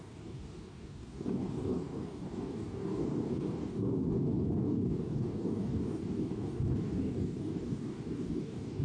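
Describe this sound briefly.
Thunder rolling in long, deep rumbles over steady rain.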